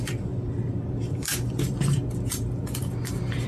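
Hands working a folded paper index card and clear tape: a few short, sharp clicks and crinkles, the loudest about a second in.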